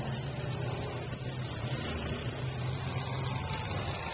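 Engines of several demolition derby cars running and revving at once, a steady dense din with a low engine hum and faint rising and falling whines.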